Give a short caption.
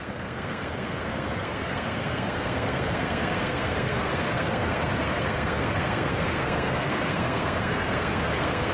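Steady rushing of a tall mountain waterfall.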